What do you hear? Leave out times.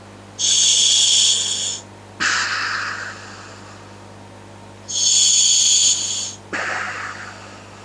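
Breathing through a scuba regulator fitted to a full-face gas mask.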